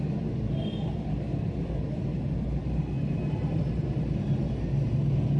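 Steady low background rumble with a continuous hum, unchanging throughout.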